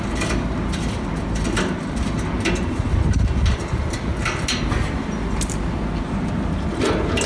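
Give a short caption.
Stainless steel parts of a spiral juicer being taken apart by hand: small metal clicks and clinks from the thumb screws and the perforated filter screen.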